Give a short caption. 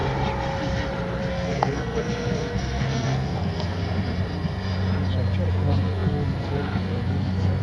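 Electric ducted fan of an RC jet (80 mm 12-blade fan on an inrunner brushless motor) whining in flight, its high tone stepping up and down as the throttle changes.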